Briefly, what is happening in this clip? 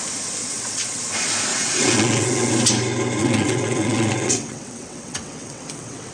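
Automatic circuit-board flipping conveyor running through a flip cycle.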